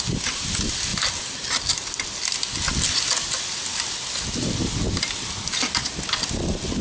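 A steel rod prying at the seam of a cut-open scooter muffler: repeated sharp metal clicks and scrapes as the rod works against the shell and end cap, with a few dull knocks.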